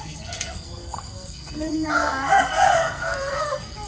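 A rooster crowing once, one call of about a second and a half starting about one and a half seconds in.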